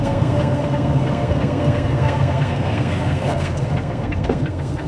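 Low steady rumble of a car's engine and tyres, heard from inside the cabin while driving.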